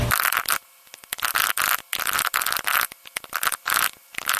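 Computer keyboard typing, sped up into rapid clusters of clicks broken by short silent gaps. A brief low room hum comes just before it.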